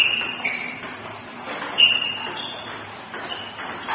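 Table tennis rally: the ball clicking off the bats and bouncing on the table, a run of short, sharp pings a fraction of a second to a second or so apart.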